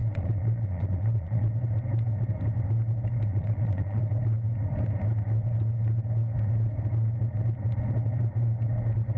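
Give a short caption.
Steady, loud low rumble of a bicycle rolling on wet pavement, picked up through a handlebar-mounted GoPro Hero 2 in its sealed housing: road vibration and wind noise with no breaks or distinct events.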